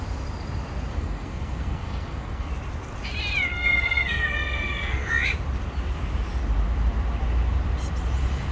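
A cat meows once, a long meow of about two seconds that dips in pitch and then rises sharply at the end.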